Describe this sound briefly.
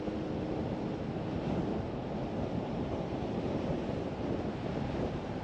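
Steady road noise of a car being driven, tyre rumble and wind hiss with most of the sound low down.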